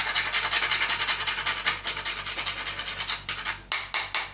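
Whole nutmeg grated on a small hand-held metal grater: a quick, even run of rasping strokes, then a few slower separate strokes before it stops near the end.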